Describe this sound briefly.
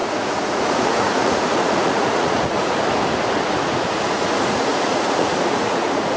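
Sea surf washing steadily on the shore, an even, unbroken hiss.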